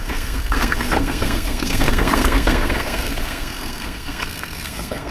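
Mountain bike descending a steep, rough trail: tyres rolling over dirt and rock, with the bike rattling and many sharp clicks and knocks over a steady low rumble. Loudest about halfway through, easing off near the end.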